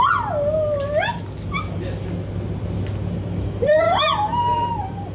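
A dog whining and howling in two long calls that slide up and down in pitch, the second about three and a half seconds in.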